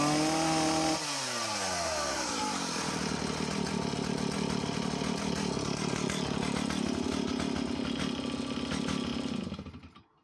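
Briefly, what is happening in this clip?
Stihl 045 AV 75 cc two-stroke chainsaw starting on a pull of the starter cord and settling into a steady idle.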